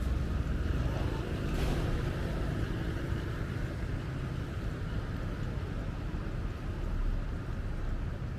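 Steady city street traffic: engines of passing motor vehicles running, with a brief louder pass about one and a half seconds in.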